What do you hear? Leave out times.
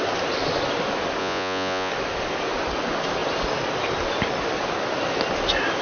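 Steady high-pitched drone of insects.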